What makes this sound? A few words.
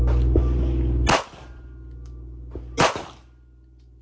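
pistol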